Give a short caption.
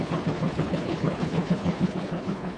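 Steam locomotive working hard up a steep 1-in-49 gradient: a fast, steady beat of exhaust chuffs with train noise on the rails.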